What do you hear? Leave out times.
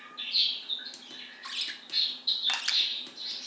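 Budgerigars chattering and warbling: quick runs of chirps, squawks and sharp clicks, coming in bursts with short lulls between.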